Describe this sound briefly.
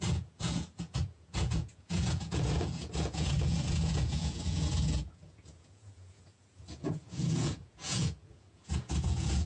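A hand-held edge-banding trimmer is drawn along the edge of a particleboard shelf, its blade shaving off the overhanging iron-on edge banding with a dry scraping.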